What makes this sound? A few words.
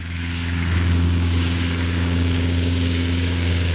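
aircraft engine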